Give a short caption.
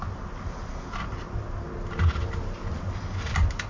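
Small clicks and taps of a screwdriver working the chain-tensioning screw on the side of a petrol chainsaw's bar, with the chain being set looser or tighter.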